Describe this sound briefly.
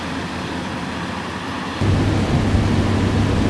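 Steady low rumble and hiss of a vehicle with wind-blown snow.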